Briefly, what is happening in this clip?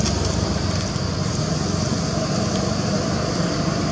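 A motor vehicle's engine hums steadily.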